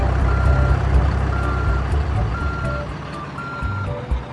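Truck reversing alarm beeping a single steady tone about once a second, each beep about half a second long, over the low rumble of a running truck engine.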